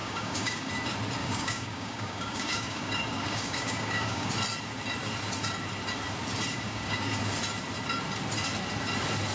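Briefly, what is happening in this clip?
Case-packing machine for wine bottles running: a steady mechanical hum and rattle of conveyors, with frequent clicks and clacks from the mechanism.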